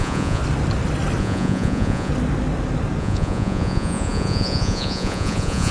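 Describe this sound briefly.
Sea waves washing in with wind.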